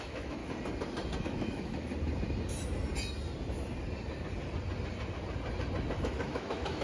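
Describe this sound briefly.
Railroad cars rolling past close by, their wheels clicking over the rail joints in a steady clatter.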